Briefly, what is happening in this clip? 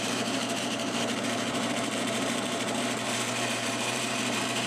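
Drill press running steadily with a Forstner bit boring shallow counterbores into a wooden board.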